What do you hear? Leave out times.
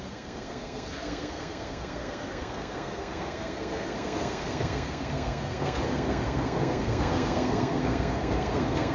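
A Bombardier R62A subway train pulls out of an underground station and accelerates away. Its wheels clatter over rail joints with a few sharp knocks.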